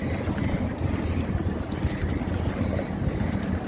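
Wind rumbling on the microphone of a moving bicycle, a steady low rush with no break.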